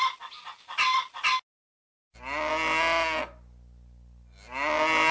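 Indian ringneck parakeet calling and mimicking in short edited snippets. A choppy run of short sounds gives way to a sudden gap, then a drawn-out pitched call about two seconds in. A low hum follows, and the same call is played again near the end.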